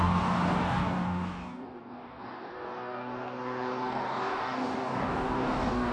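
Road traffic: a car going past close by, its engine and tyre noise loud until it cuts off about two seconds in, followed by a quieter steady engine hum that slowly grows louder.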